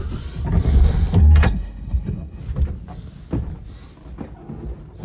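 Phone-handling rustle with scattered low thumps and a few short knocks as the phone is carried through a room, the loudest thump about a second in.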